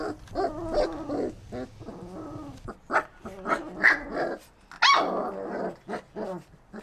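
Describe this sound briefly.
Three-week-old German Wirehaired Pointer puppies play-fighting.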